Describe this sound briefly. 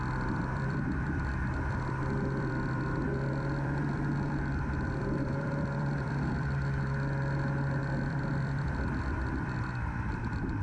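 Snowmobile engine running steadily while riding, heard up close.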